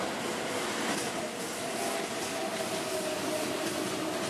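Keihan 9000-series commuter train rolling past close by on a curve: a steady rumble and rattle of wheels on rail, with a few faint steady tones running under it from about one and a half seconds in.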